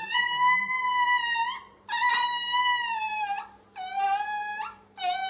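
An injured dog with a fractured leg whines in four long, drawn-out cries, one after another. Each cry holds a steady pitch and ends with a brief upward flick, and the later cries are a little lower.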